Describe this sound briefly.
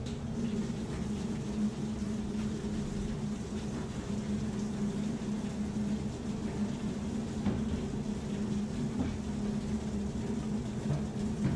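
RIDGID K9-306 flexshaft drain machine running, its cable spinning inside a grease-clogged drain line.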